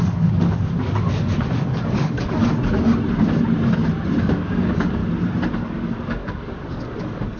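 A vehicle in motion: a steady low rumble with a droning tone, overlaid by frequent rattles and clicks, fading a little near the end.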